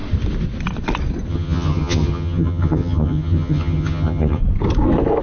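Light metallic clicks and jingles of a spinnerbait's blades and hook as it is worked out of a largemouth bass's mouth, with a few sharp clicks about a second in, about two seconds in and, loudest, near the end, over a low rumble of handling.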